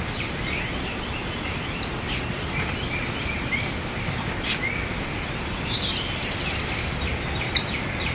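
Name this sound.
wolf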